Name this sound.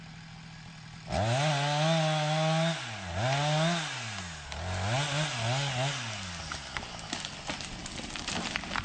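chainsaw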